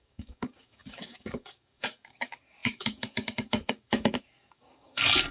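Light, irregular clicking and tapping of kitchen utensils and dishes being handled, then a louder scraping rustle about four and a half seconds in.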